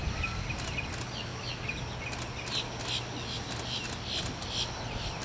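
Marsh ambience: scattered short, high chirps and ticks, irregular, over a low steady hum.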